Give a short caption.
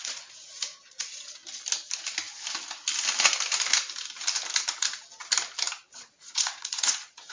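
Sheets of baking paper rustling and crinkling as hands fold and press them around a log of cookie dough.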